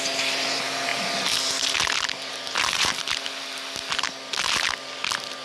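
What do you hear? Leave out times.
Vacuum cleaner running with a crevice tool, a steady motor hum, sucking up a pile of dirt mixed with buttons and beads.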